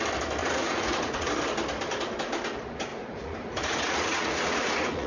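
Plastic push-along baby walker toy clicking and rattling rapidly as its wheels turn. The clicking stops briefly about three seconds in, then starts again.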